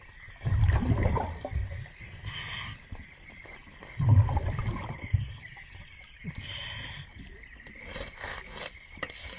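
Scuba diver breathing through a regulator underwater: exhaled bubbles rumble out about half a second in and again about four seconds in, between hissing inhalations, the longest near the end. Under it, hands rub and scrape fouling off a boat propeller.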